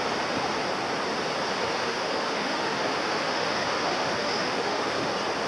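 Steady rushing outdoor ambience, an even hiss with a brighter high edge and no distinct event in it.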